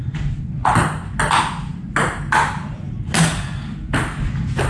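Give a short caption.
Table tennis rally.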